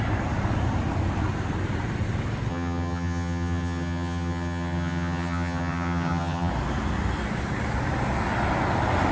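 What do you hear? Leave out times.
City road traffic.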